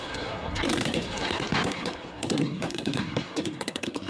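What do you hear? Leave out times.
Blank-firing rifles and automatic weapons in a staged firefight: rapid, overlapping shots and bursts with hardly a gap between them.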